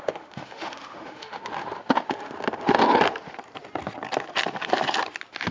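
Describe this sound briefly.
Plastic shrink wrap crinkling and tearing as a sealed trading-card hobby box is unwrapped and opened, with irregular rustles and scrapes of the cardboard box and its foil-wrapped pack being handled.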